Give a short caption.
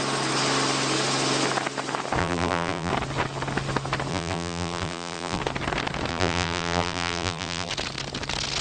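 Helicopter engine and rotor heard from inside the cabin. It runs with a steady whine on the pad.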